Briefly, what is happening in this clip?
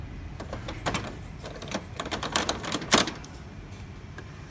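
Plastic clicks and knocks as an HP LaserJet 19A imaging drum is handled in the drum bay of an HP LaserJet M203dn printer.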